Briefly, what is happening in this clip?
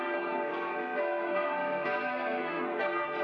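Partial peal of four church bells ringing together for a service, their strokes overlapping in a steady, irregular stream. The bells are tuned D, E, F-sharp and B, cast in 1922 by Colbacchini of Trento and Cavadini of Verona.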